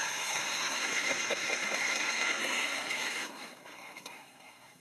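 Child's battery ride-on toy ATV driving, its electric motor and gears whining steadily, then stopping about three and a half seconds in.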